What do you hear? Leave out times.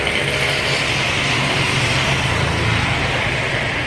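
An engine running steadily.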